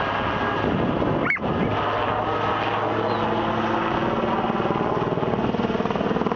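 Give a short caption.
Coast guard helicopter flying low overhead, its rotor and engine noise loud and steady.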